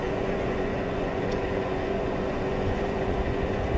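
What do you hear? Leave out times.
Plywood factory machinery running with a steady noise and a constant hum.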